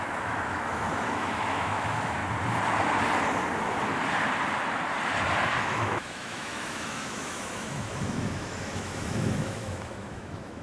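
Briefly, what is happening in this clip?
Car passing close by on an asphalt road.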